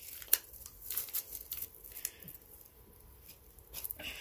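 Scissors cutting a gauze pad: a few faint snips and light rustling of the pad, the sharpest snip about half a second in.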